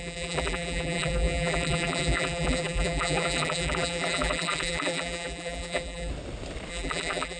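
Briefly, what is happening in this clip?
Mountain bike riding over a rocky, leaf-covered dirt trail: a steady rough rumble from the tyres.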